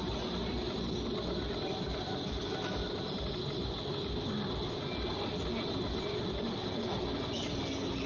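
Steady insect chorus, a continuous high buzz over a low rumble, growing louder and hissier near the end.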